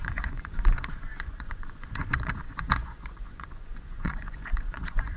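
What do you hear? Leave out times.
Irregular clattering and knocking of a firefighter's gear and footsteps while moving with a hoseline, over a steady low rumble.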